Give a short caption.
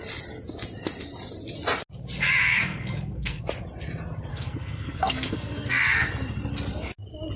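A crow cawing.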